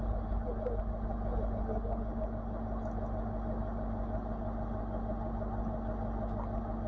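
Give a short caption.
A diesel train's engine idling steadily off-camera, a constant low hum and rumble.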